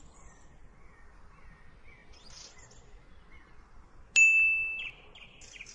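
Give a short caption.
Small birds chirping in short, high calls.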